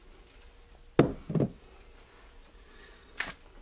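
Handling knocks on a workbench: two dull knocks in quick succession a little over half a second in, then a single sharp click a little past the middle.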